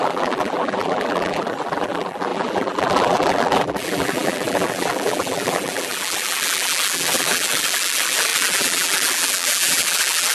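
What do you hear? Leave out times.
Muddy floodwater rushing over rocks in a swollen ravine, heard from a moving car with the car's road and wind noise underneath.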